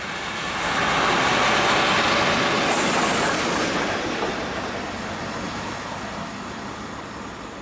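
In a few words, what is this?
diesel locomotive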